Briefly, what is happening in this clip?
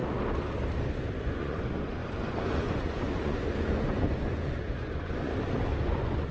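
Wind buffeting the microphone of a moving motorcycle, with the motorcycle's engine and road noise underneath as a steady low rumble.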